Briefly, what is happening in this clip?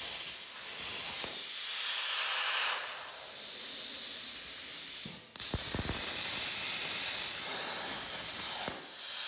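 Hypertherm Powermax 45 plasma torch on a CNC table cutting steel plate.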